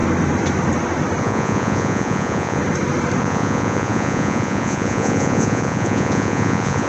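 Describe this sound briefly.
Steady roar of an airliner's cabin in flight: jet engine and airflow noise heard from inside the plane.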